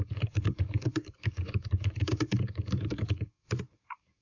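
Typing on a computer keyboard: a quick, steady run of keystrokes for about three and a half seconds, then it stops after one or two last keys.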